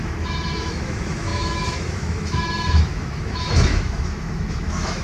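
Tram door-closing warning beeping about once a second, each a short high tone, over the low rumble inside the car. The doors shut with a knock about three and a half seconds in.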